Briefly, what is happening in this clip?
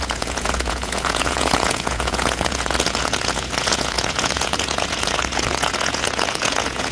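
Heavy rain falling on hard surfaces: a steady hiss dense with close drop ticks, over a low rumble.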